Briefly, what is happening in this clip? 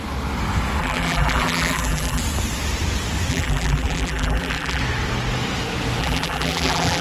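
Cars passing on a rain-soaked road, their tyres hissing on the wet pavement, over a steady low rumble.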